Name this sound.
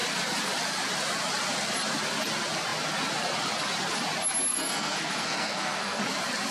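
ambient noise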